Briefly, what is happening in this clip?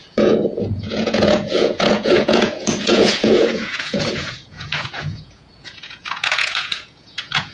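Scissors cutting through pattern paper.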